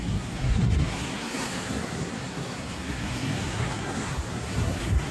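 Sea waves washing and lapping, with wind buffeting the microphone in low rumbling gusts about a second in and again about five seconds in.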